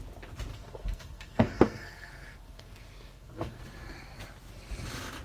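A few faint knocks and clatters of kitchen things being handled, the loudest about one and a half seconds in, with a soft hiss near the end.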